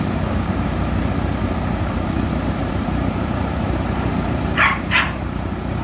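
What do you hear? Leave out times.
Anatolian Shepherd puppies barking in short, high barks.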